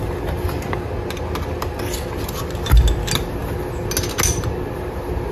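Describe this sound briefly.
Sharp metal clicks and clinks from handling a VW rocker arm shaft assembly with a small wrench and steel washers.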